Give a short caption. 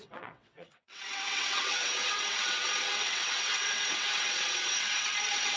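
A few sharp knocks and clicks of a brass mortise lock being handled and fitted into the edge of a wooden door.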